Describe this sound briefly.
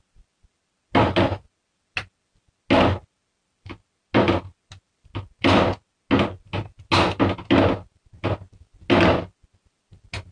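Silicone spatula stirring and pressing crumbled paneer as it roasts in a saucepan, giving irregular knocks and scrapes against the pan, some louder than others.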